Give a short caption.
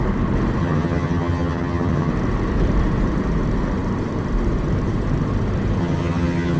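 Steady engine and tyre rumble inside a moving car's cabin, with three brief sharp sounds at irregular intervals.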